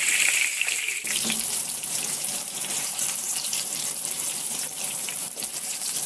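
Brinjal slices sizzling and crackling as they shallow-fry in hot mustard oil in a pan.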